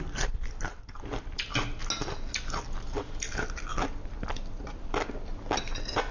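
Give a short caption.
Close-miked chewing of fish roe: a dense, irregular run of crunches and small sharp pops as the eggs burst between the teeth.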